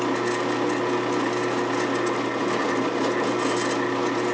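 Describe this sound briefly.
Drill press running steadily as its twist drill bores a bolt hole into a metal cylinder-head block, the motor's hum under the grinding of the bit cutting metal.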